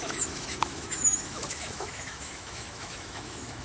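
Scattered short, high-pitched squeaks and chirps from six-week-old Belgian Malinois puppies.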